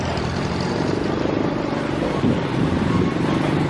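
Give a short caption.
Steady wind noise buffeting the microphone, mixed with the rumble of passing road traffic.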